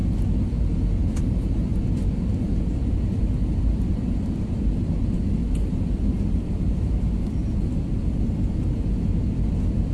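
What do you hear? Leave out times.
Airliner cabin noise on approach to landing, heard from a window seat.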